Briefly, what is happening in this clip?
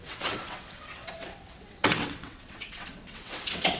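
Gloved hands prying and peeling mould pieces off a cast sculpture head: irregular clicks, crackling and scraping.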